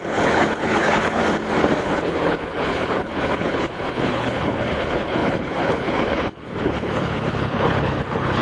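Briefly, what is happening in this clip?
Road traffic on a busy highway.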